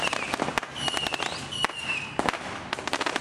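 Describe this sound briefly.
Backyard consumer fireworks crackling and popping almost without a break, many sharp reports running together. After a cut, a run of about six short, high, falling whistles sounds over scattered pops.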